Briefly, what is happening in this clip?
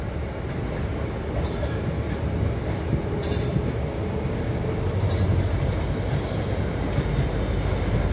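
Passenger train running behind an EMD WDP-4D diesel locomotive, heard from an open coach door.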